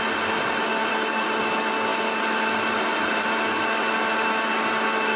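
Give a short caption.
Sparrow mixer grinder's motor running steadily at full speed, its steel jar grinding boiled tomatoes, onion, garlic and chillies into a paste.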